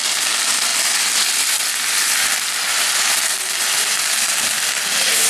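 A pan of potato, carrot and bean curry sizzling steadily as thick coconut milk is poured in and stirred through with a spatula.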